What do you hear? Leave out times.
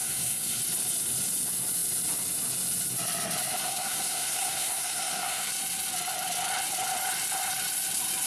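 2-inch-scale Ransomes compound traction engine model in steam, hissing steadily.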